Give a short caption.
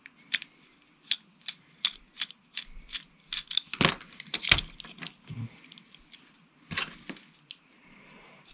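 Scattered small clicks and taps of needle-nose pliers, a small screwdriver and plastic parts handled on an HO-scale model locomotive chassis as couplers are fitted to the motor shaft.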